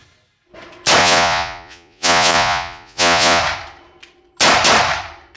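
Smith & Wesson M&P15T semi-automatic 5.56 NATO carbine firing about five shots roughly a second apart in an indoor range, each crack ringing briefly off the walls.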